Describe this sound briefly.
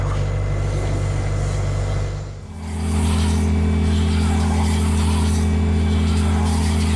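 John Deere tractor engine running steadily while a mounted bale wrapper turns a round bale.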